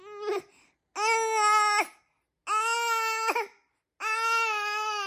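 Infant crying: a short rising whimper near the start, then three long wails of about a second each, separated by brief pauses for breath.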